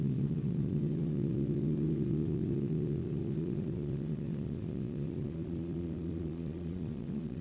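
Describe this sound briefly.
Large hanging gongs played softly, giving a low, sustained hum full of overlapping tones.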